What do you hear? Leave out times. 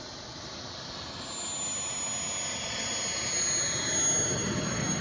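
Small gas turbine of a radio-controlled model jet running on the ground, a thin high whine over a rushing roar that grows steadily louder.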